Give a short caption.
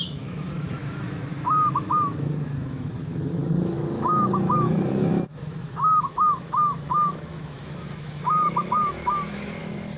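Zebra dove (perkutut) cooing: clusters of short, clipped coo notes, one run of about eight.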